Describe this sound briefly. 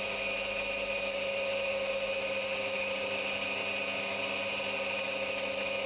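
Chinese mini lathe running in low gear at about 300 RPM, spinning a 3-inch HSS slitting saw, with a steady motor and gear whine.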